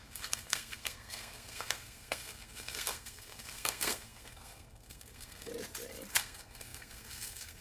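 Gift wrapping being handled and unwrapped by hand: gold wrapping paper crinkling and rustling in irregular crackles, with some tearing.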